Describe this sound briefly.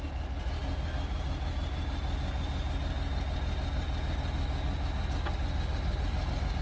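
Heavy diesel engine of a road-building machine running steadily under a low rumble.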